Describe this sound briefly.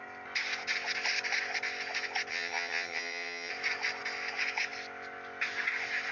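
Air compressor motor running steadily.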